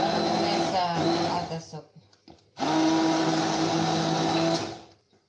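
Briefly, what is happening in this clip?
Handheld immersion blender puréeing cooked lentil soup in a pot: a steady motor hum, switched off and on again several times with short pauses.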